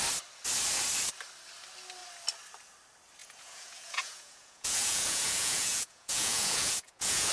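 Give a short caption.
Cordless drill drilling into pallet-wood boards in short bursts, each starting and stopping abruptly, in two runs of four. Sharp clicks fall in the pauses between.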